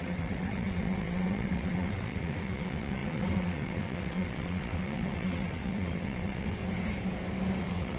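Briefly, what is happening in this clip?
SJ passenger train running: a steady rumble with a constant low hum and a fainter, high steady tone.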